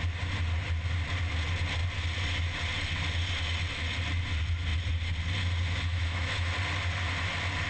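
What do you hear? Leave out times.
A Mini being driven at speed through a run of curves, its engine and road noise picked up by a bonnet-mounted camera, under a heavy, steady low rumble.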